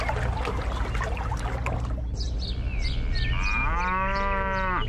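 Birds chirping with short high calls, and a cow mooing once, a long moo about four seconds in. Faint crackling noise comes before them in the first two seconds.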